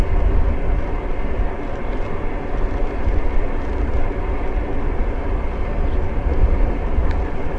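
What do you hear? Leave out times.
Wind buffeting the microphone of a camera on a moving bicycle, an uneven low rumble that rises and falls, over a steady hiss of tyres rolling on an asphalt cycle path.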